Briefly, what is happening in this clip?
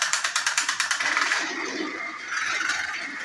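Battery-powered motorized toy trains switched on and running on plastic track.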